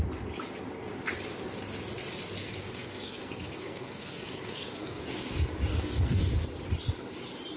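Water spraying from a garden hose onto a tiled floor: a steady hiss that grows stronger about a second in. Low bumps come near the start and again around five to six seconds in.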